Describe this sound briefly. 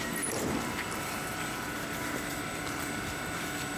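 Electric commuter train standing at the platform, its onboard equipment giving a steady hum with a thin high whine.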